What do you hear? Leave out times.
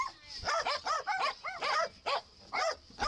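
Several small terrier-type dogs barking.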